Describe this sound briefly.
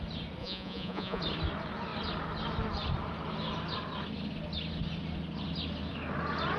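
A Toadi robotic lawn mower running with a steady low hum while it turns on the spot instead of moving off, stuck in one place. Many short high bird chirps sound over it, with a few sharp clicks.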